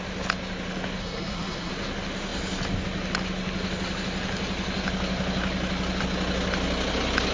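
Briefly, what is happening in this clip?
Diesel engine of a Mercedes tow truck idling, a steady low hum that grows louder as it is approached and fades as it is passed.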